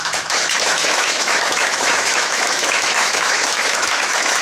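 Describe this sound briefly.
Audience applauding.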